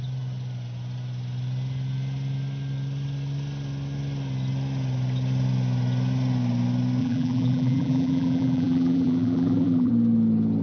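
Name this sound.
truck engine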